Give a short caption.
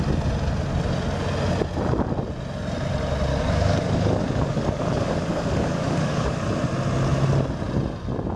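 A 1999 Ford F550's 7.3-litre V8 diesel engine running, with its speed shifting up and down a few times.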